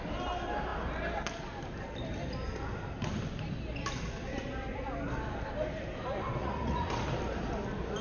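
Badminton play in a large echoing gym: three sharp racket hits on the shuttlecock a few seconds apart, short squeaks of shoes on the court floor, and the steady chatter of many players in the hall.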